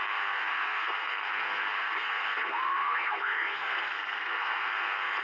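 Sony ICF-SW10 analog shortwave receiver tuned between stations: a steady hiss of static from its speaker, with a whistle that slides up in pitch about two and a half seconds in as the dial passes a signal.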